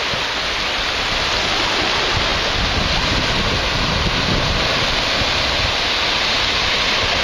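Small surf breaking and washing over a shallow sandy shore as a steady hiss, with wind rumbling on the microphone.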